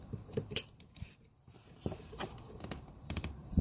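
Plastic wiring-harness connectors being handled and pushed together, giving irregular sharp clicks and rattles, the loudest about three-quarters of a second in, with a dull thump near the end.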